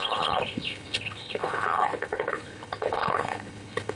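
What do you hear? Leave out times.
European water frogs croaking.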